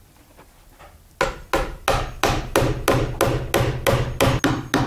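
Hammer driving a nail into a wooden birdhouse: a quick, even run of sharp strikes, about three a second, starting about a second in.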